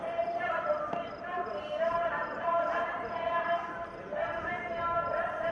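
A voice singing or chanting in long, held notes that glide in pitch, over a light, evenly spaced tick.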